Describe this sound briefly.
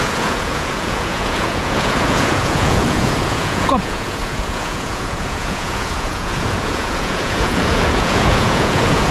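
Choppy sea waves washing and breaking over shoreline rocks, rising and falling in steady surges, with wind on the microphone.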